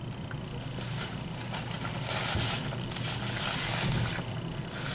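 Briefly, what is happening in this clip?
Close-up chewing and wet mouth sounds of a person eating.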